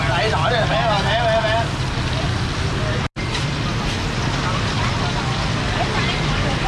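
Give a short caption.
Busy street ambience: a steady low rumble of motorbike and car traffic under a hubbub of nearby voices.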